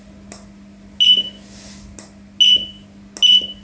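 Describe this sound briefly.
Handheld barcode scanner beeping as it reads barcodes.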